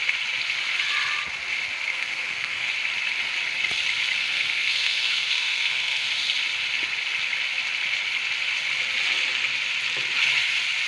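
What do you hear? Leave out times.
Chicken in a spiced yogurt-and-tomato masala sizzling steadily as it fries in a kadai.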